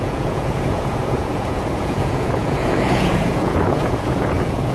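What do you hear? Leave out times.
Steady engine and road noise inside a moving Volvo semi truck's cab, with wind buffeting the microphone.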